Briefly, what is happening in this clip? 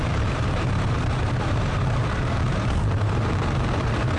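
Soviet tank V12 diesel engine of a giant custom motorcycle running.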